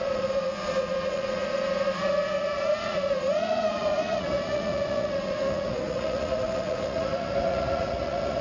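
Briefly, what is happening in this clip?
Small electric aircraft's motors and propellers, heard from the onboard camera.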